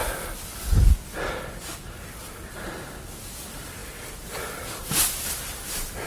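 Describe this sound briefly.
A dog barking a few times, with dull low thumps in between.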